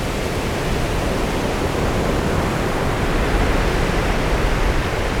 Taitung City, Taiwan - the waves
At the beach, Sound of the waves, Zoom H6 M/S, Rode NT4
Taitung County, Taiwan, 15 January 2014, 16:00